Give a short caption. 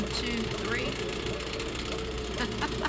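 Farm utility vehicle's engine running steadily, a continuous low hum.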